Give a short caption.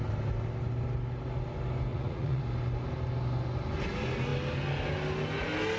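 Two pickup trucks' engines running at the drag strip starting line.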